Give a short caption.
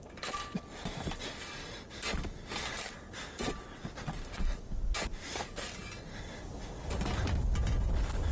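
A steel spade striking and scraping into dry, stubbly soil several times, each stroke a short crunch.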